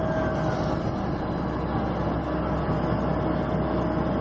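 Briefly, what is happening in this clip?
Cessna 208B Grand Caravan's Pratt & Whitney PT6A turboprop and propeller heard from inside the cockpit: a steady drone with a constant whine on top.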